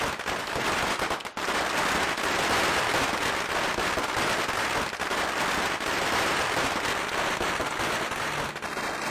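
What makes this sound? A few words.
firecrackers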